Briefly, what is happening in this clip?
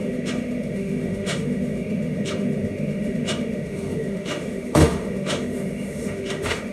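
Sharp, irregular kitchen knocks and clicks from fruit preparation.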